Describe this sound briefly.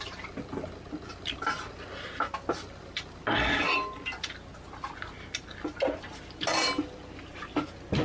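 Fingers mixing and scooping rice on a metal plate: scattered soft scrapes and light clinks against the plate.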